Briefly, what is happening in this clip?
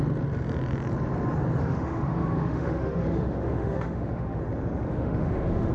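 Small motorcycle engine running at a steady cruise, a low steady drone, heard with road and traffic noise through a helmet-mounted camera microphone.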